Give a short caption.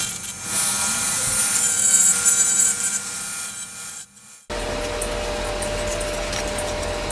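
Dremel rotary tool running at high speed, grinding into plywood to lengthen a slot: a high whine with gritty scraping that rises and falls as the bit bites.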